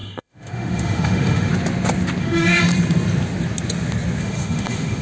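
Steady low outdoor rumble by the water's edge, with a few faint clicks and a short pitched call about two and a half seconds in. The sound drops out briefly just after the start.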